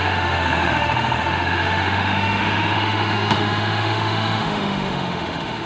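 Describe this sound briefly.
Farm tractor's diesel engine running under load as the stuck tractor tries to climb out of the field.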